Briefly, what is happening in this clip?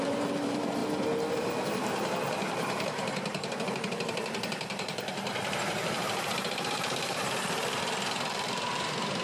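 A column of M1 Abrams tanks driving past, their gas-turbine engines running and their steel tracks clattering in a fast, continuous rattle, with a few wavering squeals.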